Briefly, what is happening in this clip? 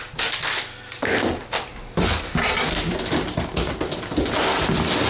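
Cardboard packaging crinkling and crunching as pieces are pulled out of a furniture box. It comes in irregular bursts.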